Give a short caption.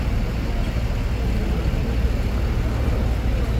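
Busy city street ambience: a steady low rumble of passing traffic.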